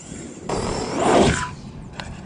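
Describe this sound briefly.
Traxxas X-Maxx electric RC monster truck driving and jumping: its brushless motor whines up and down in pitch.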